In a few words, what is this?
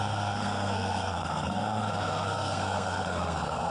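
tractor engine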